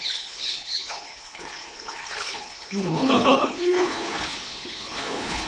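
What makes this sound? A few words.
water splash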